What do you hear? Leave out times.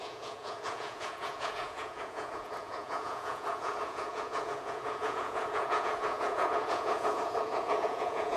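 Narrow-gauge steam locomotive hauling a train of carriages past.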